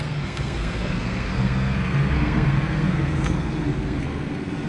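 Car engine and tyre noise heard from inside the cabin as the car drives through a turn and along a street. The engine note swells and gets louder a couple of seconds in as it picks up speed, then eases off.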